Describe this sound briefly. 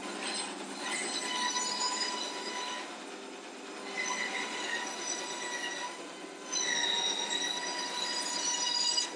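Band saw running.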